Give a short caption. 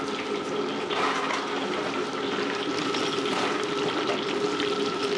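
Busy wok-station kitchen noise.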